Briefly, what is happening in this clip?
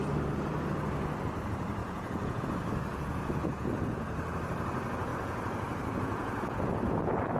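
Motor vehicle noise with wind buffeting the microphone.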